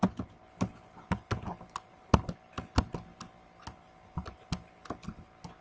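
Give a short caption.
Computer keyboard being typed on: irregular key clicks in short runs.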